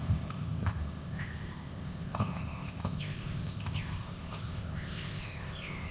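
Outdoor woodland ambience: short high chirps repeating about once a second, with a few falling whistles, over a steady low hum.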